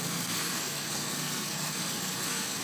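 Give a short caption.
Steady hiss of a CO2 MIG welding arc from a Tan Thanh TTC310RN diode welder running at about 116–119 A, with a low hum underneath.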